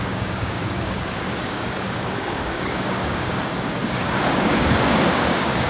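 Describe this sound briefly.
Ocean surf.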